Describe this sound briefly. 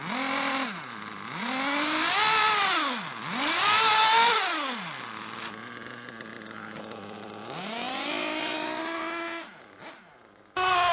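Nitro RC car's small two-stroke glow engine running during break-in, revving up and falling back again and again as the throttle is rolled on and off.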